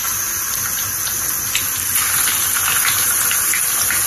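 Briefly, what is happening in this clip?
Skewered potato pieces deep-frying in hot oil in a frying pan: a steady sizzle with scattered crackling pops.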